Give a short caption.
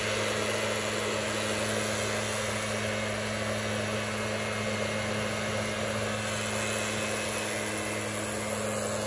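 Gas-powered backpack leaf blower running steadily at high speed, with a constant engine hum and a loud rush of air.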